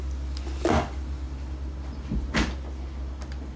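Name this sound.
containers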